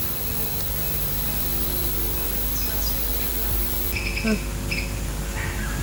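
Outdoor garden ambience of insects chirping steadily, with a few short bird chirps about four seconds in, over a low steady hum.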